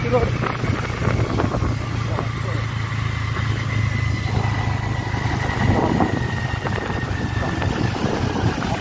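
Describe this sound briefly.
Motorcycle riding along with wind buffeting the microphone; the engine's low hum is steady for stretches and fades in and out.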